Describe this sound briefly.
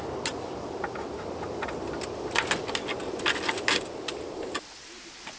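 Camping gear being handled as a folding sub table is opened out on a crate stand: a scattered run of sharp clicks, knocks and light metallic rattles.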